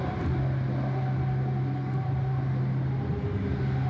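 Distant amplified sound from a church's worship service, heard as a steady low tone with hiss as it carries across the neighbourhood.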